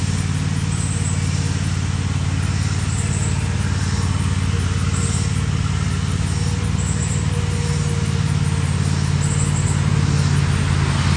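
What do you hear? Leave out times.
Outdoor ambience: a steady low hum.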